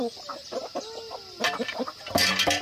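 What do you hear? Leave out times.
Chickens and a rooster clucking in a farmyard.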